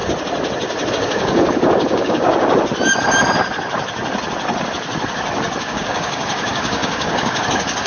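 A 15-inch gauge miniature steam train running, heard from an open passenger carriage: a steady rumble of wheels and running gear on the track, with a brief high-pitched tone about two and a half seconds in.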